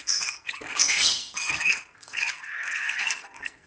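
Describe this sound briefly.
Lovebird chicks giving begging calls: rapid, high-pitched, raspy squeaks repeated in quick succession, the hunger calls of chicks at feeding time.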